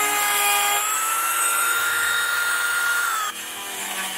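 Dremel rotary tool with a very small sanding drum whining at high speed against wood, its pitch dipping slightly as it bites. It is running too fast, scorching the wood so that it smokes instead of sanding it. About three and a half seconds in the whine cuts off abruptly, leaving a fainter low hum.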